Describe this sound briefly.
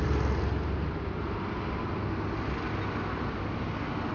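Road traffic with heavy lorries passing close.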